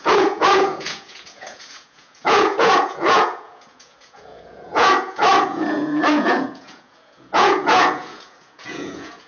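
Tosa Inu guard dogs barking deep and loud at the fence, in bursts of two or three barks every few seconds, the last bursts fainter: alarm barking at something beyond the fence.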